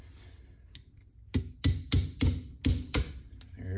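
Small brass-faced hammer tapping the mainspring housing pin into a 1911 pistol's steel frame: about six quick, light taps starting about one and a half seconds in.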